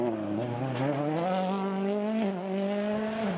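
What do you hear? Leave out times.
Rally car engines at full throttle, one pass after another: the engine pitch climbs through each gear and drops sharply at each shift or lift, with brief breaks where separate passes are cut together. The cars include a Ford Fiesta rally car, a BMW E30 and a Citroën C2.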